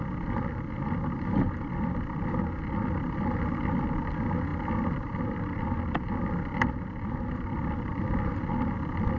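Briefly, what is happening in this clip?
Wind and road rumble on a bicycle-mounted camera's microphone as the bike rolls uphill.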